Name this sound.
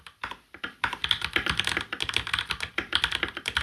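mechanical keyboard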